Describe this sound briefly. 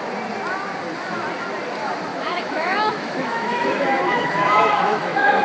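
Swim-meet spectators shouting and cheering during a backstroke race: many overlapping voices over a steady crowd din.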